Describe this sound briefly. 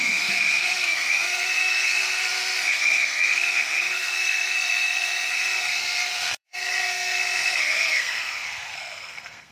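Electric power tool motor running at high speed with a steady high whine. Its pitch dips briefly several times as it takes load.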